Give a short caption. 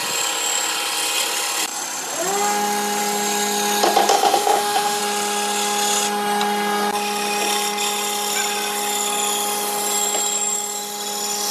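Band saw running and cutting lengthwise through a thick wooden plank.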